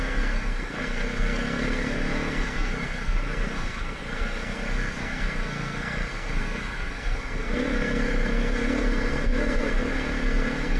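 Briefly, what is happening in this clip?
Off-road dirt bike engine running under changing throttle, its pitch rising and falling as it is ridden over rough ground.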